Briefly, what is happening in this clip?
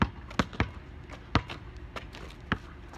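Basketball dribbled on asphalt pavement.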